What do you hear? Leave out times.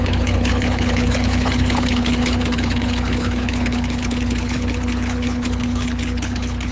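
Tractor engine running steadily while pulling a bed-forming seed planter, with a constant fast rattle and clatter from the planter's metal works.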